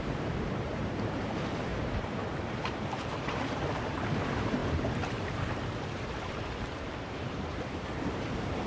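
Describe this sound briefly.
Sea waves breaking and washing in among boulders on a rocky shore, a continuous rush of surf that swells and eases as each wave comes in.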